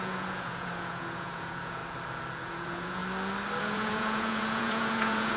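Small DC cooling fan running with a steady whirring hum while its speed is varied from a power supply. The pitch sags a little, then climbs about three and a half seconds in as the fan speeds up.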